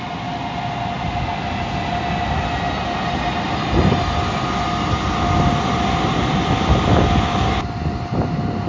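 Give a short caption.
EU44 (Siemens Taurus) electric locomotive hauling passenger coaches, arriving through the station and slowing. Its noise builds.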